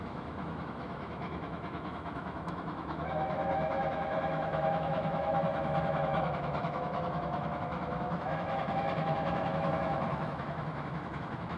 Sound effects > Other mechanisms, engines, machines
Umgeni steam railway on the move from a distance to past the microphone. Captured at Gillitts station in Durban South Africa.